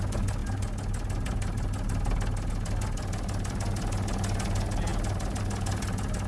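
News helicopter's rotor and engine heard from inside the cabin: a steady low drone with a fast, even chopping.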